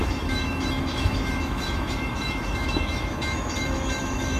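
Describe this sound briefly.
Distant diesel freight locomotive horn, sounded in several long blasts as the train approaches, over a steady low rumble.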